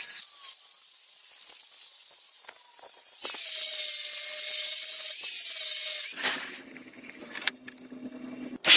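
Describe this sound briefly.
A power tool runs in two short separate bursts, each a hiss with a steady whine.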